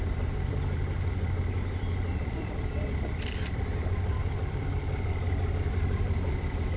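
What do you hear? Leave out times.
Diesel locomotive engine running as it hauls a long train slowly toward the listener, a steady low rumble growing gradually louder.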